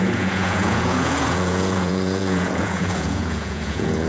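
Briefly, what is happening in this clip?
Small hatchback rally car's engine being driven hard on a loose, snowy course, revving up and dropping back again and again as the driver accelerates, lifts and shifts through the corners.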